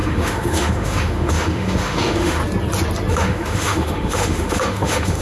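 A hand squeezing and mixing wet gram-flour batter with sliced onion and potato in a steel bowl: faint irregular squelches and clicks, with two sharper clicks about three and four and a half seconds in.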